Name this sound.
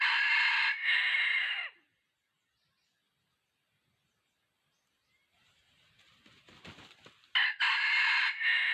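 rooster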